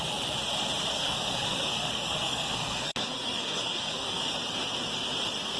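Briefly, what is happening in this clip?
A grain-cleaning machine running, its load of pale seeds moving and pouring over a mesh screen: a steady rushing noise, broken by two short dropouts in the latter half.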